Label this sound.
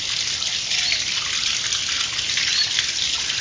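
stream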